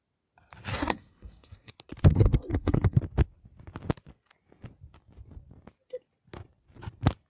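Handling noise from a phone camera being grabbed and covered: its microphone is rubbed and knocked in a string of clicks and bumps, with a loud rumbling scrape about one and a half to three seconds in.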